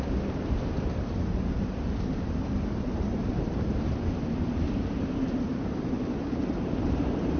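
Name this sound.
rainstorm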